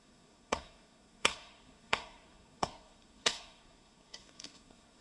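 Wooden baton knocking on a Skrama bush knife, five sharp strikes about two-thirds of a second apart, driving the blade down through a stick of wood to split it. A few lighter knocks follow near the end.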